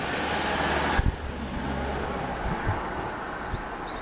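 Street traffic: a vehicle passing close by, its hiss dropping off sharply about a second in, over a steady low engine hum.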